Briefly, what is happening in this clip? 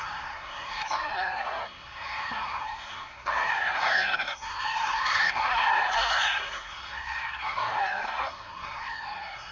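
Several bantam roosters crowing again and again, their crows overlapping one another with hardly a gap. Most give a three-part crow, and one gives a four-part crow.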